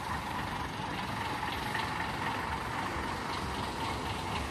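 Tour bus's Nissan Diesel PE6 turbo-diesel straight-six running steadily at low speed as the bus rolls slowly past.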